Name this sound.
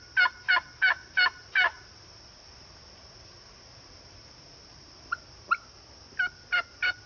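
turkey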